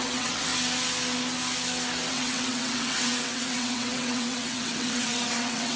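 Pressure washer running: a steady, unchanging motor hum under the hiss of the high-pressure water jet striking the paving.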